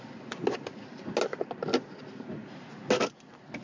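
Several sharp clicks and knocks from hands handling a car's center console and plastic interior trim, the loudest about three seconds in.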